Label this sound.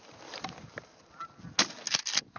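goose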